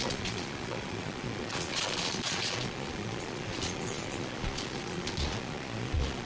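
Puppies' claws clicking and scrabbling on a hardwood floor as they wrestle, densest about one and a half to two and a half seconds in, with a couple of soft thumps near the end over a steady low hum.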